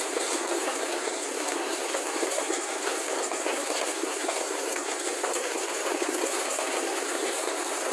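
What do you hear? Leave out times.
Heavy rain falling steadily, an even hiss with scattered drop ticks.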